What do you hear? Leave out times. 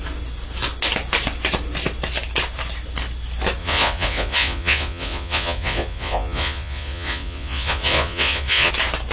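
A deck of oracle cards being shuffled by hand.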